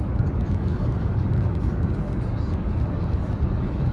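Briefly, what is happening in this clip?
Steady, even low rumble of a high-speed train running at speed, heard from inside the passenger cabin, with a few faint ticks.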